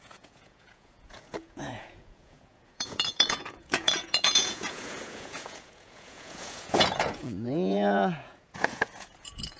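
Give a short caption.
Glass bottles clinking and knocking against each other as they are pulled out of rubbish and dropped among other empty bottles, in irregular clusters of sharp clinks with a short ring.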